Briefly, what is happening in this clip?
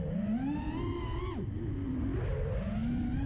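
FPV freestyle quadcopter's motors and propellers whining, the pitch swooping up and down constantly with the throttle.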